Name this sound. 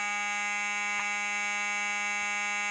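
fire alarm horn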